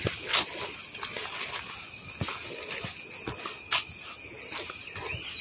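A high-pitched chorus of insects shrilling steadily, with irregular scuffs of footsteps and grass brushing along a dirt footpath.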